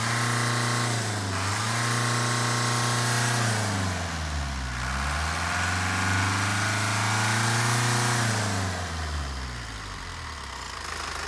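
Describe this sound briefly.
Hino Dutro truck's diesel engine revved up and held.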